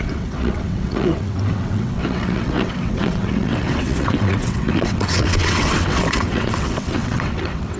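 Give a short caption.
Light crunches and squeaks as a spoon presses into and breaks up chunks of cornstarch in a foil pan.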